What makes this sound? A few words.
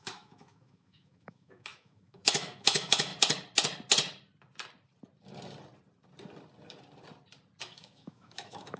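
plastic crates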